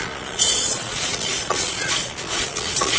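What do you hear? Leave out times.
Wooden spatula stirring and scraping dried red chillies and cumin seeds around a nonstick wok, a steady run of scrapes and small clicks.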